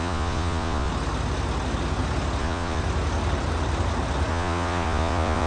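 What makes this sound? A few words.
crane engine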